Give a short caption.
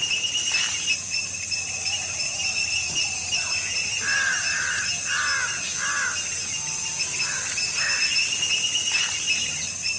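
Outdoor insect chorus buzzing steadily at a high pitch.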